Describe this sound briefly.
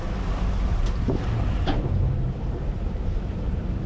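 Yamaha 300 V6 four-stroke outboard running as the boat pulls away, its propeller wash churning the water and wind buffeting the microphone.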